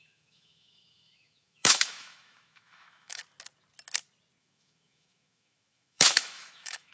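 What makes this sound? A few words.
gunshot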